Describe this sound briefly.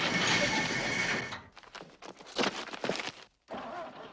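Farm tractor engine running with a steady whine.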